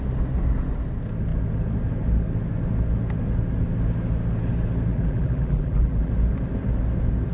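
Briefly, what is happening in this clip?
A car being driven: steady engine and road rumble, with a low engine hum that fades and comes back a few times.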